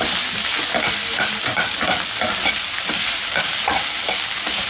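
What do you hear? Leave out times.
Sliced onions sizzling in hot oil in a non-stick frying pan, with a steady hiss. A slotted metal spoon scrapes and taps against the pan at irregular intervals as the onions are stirred.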